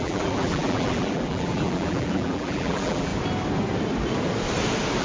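Sea surf washing against a rocky shore, with wind buffeting the microphone; the wash swells near the end.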